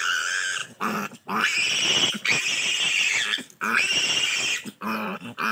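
Three-day-old piglet squealing in a run of long, high squeals, one after another, while it is held and restrained for tail docking.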